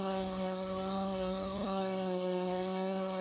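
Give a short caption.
Holzfforma G660 two-stroke chainsaw, a Stihl MS660 clone, running at steady high revs on a chainsaw mill, ripping lengthwise through an eastern red cedar log. Its pitch dips slightly now and then as the chain takes load.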